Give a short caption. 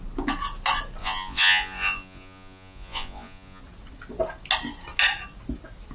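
A metal spoon clinks against a ceramic bowl while food is spooned out of it.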